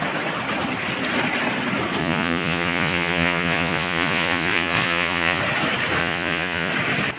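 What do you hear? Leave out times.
Muddy rainwater runoff rushing along a stony gully.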